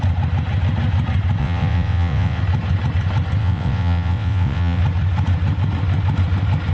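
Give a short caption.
1985 Harley-Davidson Ironhead Sportster's 1000 cc air-cooled V-twin idling steadily.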